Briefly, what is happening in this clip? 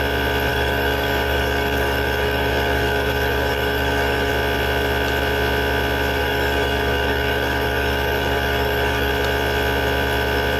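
Mini benchtop centrifuge running at a constant speed, its small motor and rotor giving a steady hum made of several unchanging tones, while it spins small tubes of blood to separate it.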